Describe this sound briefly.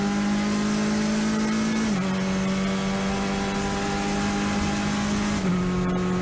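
Race car engine heard from inside the cockpit under hard driving, its note climbing steadily under throttle and falling or stepping abruptly several times as the driver lifts and changes gear.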